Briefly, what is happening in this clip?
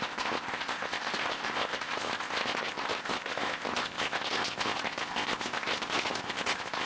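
Dense crackling of many small sharp clicks and pops.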